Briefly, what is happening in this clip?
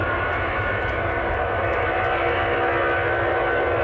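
An Icelandair Boeing 757's Rolls-Royce RB211 jet engines spooling up to takeoff power for the takeoff roll.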